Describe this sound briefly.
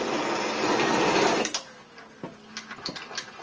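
Small hobby lathe's motor running with a steady hum.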